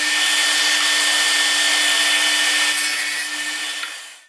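Power saw cutting through wood, a steady even noise with a low hum under it, dying away just after four seconds in.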